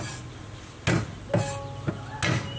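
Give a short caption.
Kitchen knife chopping on a wooden cutting board, slicing shallots and chopping green onions.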